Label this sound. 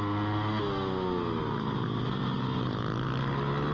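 mini motorcycle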